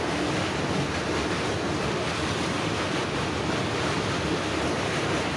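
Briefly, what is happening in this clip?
Passenger train running at speed across a steel truss bridge, heard at an open doorway: a steady rumble and clatter of wheels on the rails, with rushing air.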